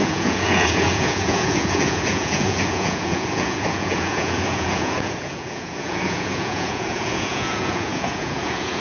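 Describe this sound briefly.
Steam locomotive passing close by, chuffing in a quick rhythm over hissing steam.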